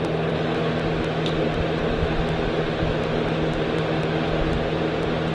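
A steady machine hum: an even low drone with a noise hiss over it, unchanging throughout.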